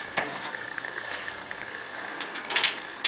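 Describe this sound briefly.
Light clicks and scrapes of screws being started by hand into a pellet stove's sheet-metal side panel: a few scattered ticks.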